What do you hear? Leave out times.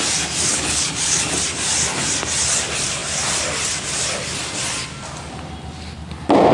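Chalkboard duster rubbed over a chalkboard in quick back-and-forth strokes, wiping off chalk writing.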